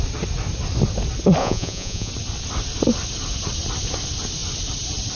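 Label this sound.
puppy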